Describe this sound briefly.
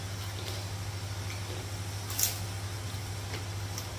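A steady low hum, with a few light clinks of plates, bowls and spoons as people eat a meal by hand.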